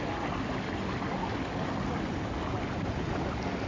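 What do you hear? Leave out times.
Small basin fountain's jet churning and splashing up through the surface of its brimming basin, a steady watery bubbling. The jet is drowned in its own overfull basin, so the water heaves and gurgles instead of spraying, close to running over the rim.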